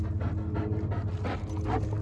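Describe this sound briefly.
Dog panting hard and rhythmically while tugging on a rope toy.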